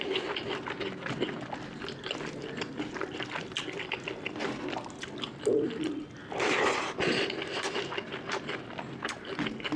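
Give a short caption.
Close-miked eating sounds: a person chewing and smacking on mouthfuls of spicy fish curry with rice, a steady run of small wet clicks with several louder bites and chews spread through.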